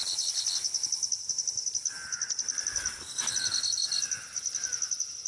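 Insects trilling in the grass: one steady, high, rapidly pulsing trill throughout, with a second, lower trill coming in short bursts near the start and about three seconds in. Midway through, a bird gives a run of five short falling notes.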